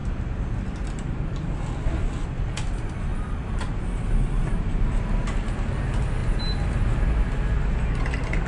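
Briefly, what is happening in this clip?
Clicks and clacks from a racket stringing machine's string clamps and tension-head gripper as tennis string is pulled through, gripped and tensioned.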